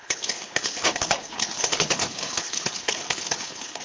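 Paintball markers firing in quick strings of sharp pops, several shots a second.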